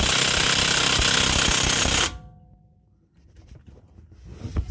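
Impact wrench hammering on a 19 mm rear brake caliper bracket bolt, loud and rapid for about two seconds, then stopping suddenly. A few faint clicks follow near the end.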